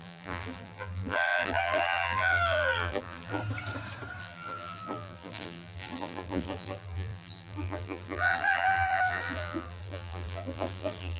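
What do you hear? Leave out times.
Roosters crowing.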